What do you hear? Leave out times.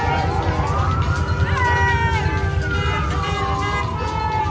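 A siren wailing slowly.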